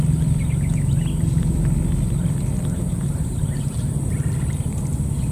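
A steady low rumble with faint crackling as a baby monkey's hands paw through dry straw and grass stems.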